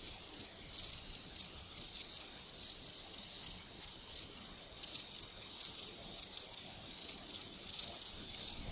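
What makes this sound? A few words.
cricket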